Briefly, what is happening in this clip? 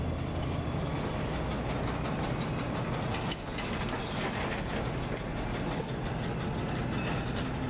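Construction machinery: diesel excavator engines running, with the rapid, steady pounding of an excavator-mounted hydraulic breaker hammering rock.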